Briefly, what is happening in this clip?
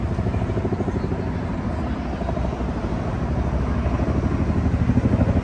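Busy city road traffic.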